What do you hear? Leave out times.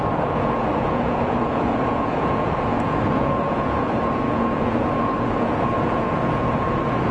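Shinkansen train noise: a steady rumble and rush with a constant high tone.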